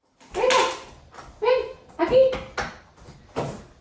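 A toddler's voice making about five short, high-pitched babbling sounds.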